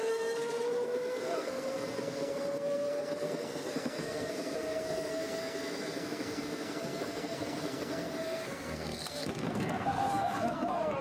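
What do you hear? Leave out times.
Go-kart's motor whining, rising slowly and steadily in pitch as the kart picks up speed.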